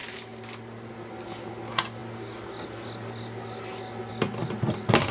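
Red acrylic front cover of a desktop laser engraver enclosure being handled and fitted into place: a sharp click about two seconds in and a couple of knocks near the end, over a steady low electrical hum.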